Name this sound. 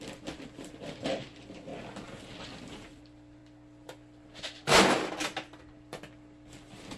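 wood pellets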